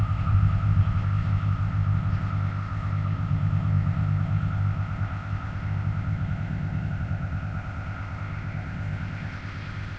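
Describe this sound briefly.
The engine of a McKeen motor car running steadily, a low even hum, as the railcar moves slowly along the track, with a faint high whine.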